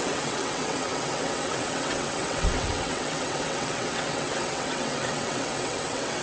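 Vacuum cleaner running steadily, its hose and brush nozzle sucking dust out of a gas combi boiler's combustion chamber, with a brief low bump about two and a half seconds in.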